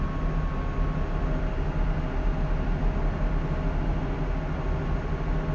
Croatia, Ferry - Rapska Plovidba
Sony PCM-D50 wide